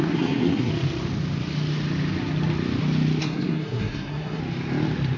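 Motorcycle engine running steadily, with a low hum that eases off a little near the end.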